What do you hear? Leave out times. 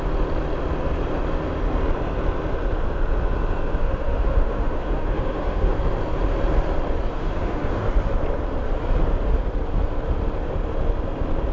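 A 2015 Honda PCX150 scooter riding at low speed, its single-cylinder engine running evenly under a steady low rumble of wind on the microphone. The sound holds constant throughout, with no sudden events.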